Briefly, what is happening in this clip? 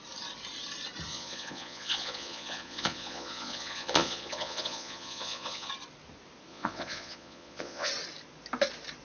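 A metal spoon stirring a boiling grape-syrup pudding mixture in a stainless steel pot, over a steady bubbling hiss.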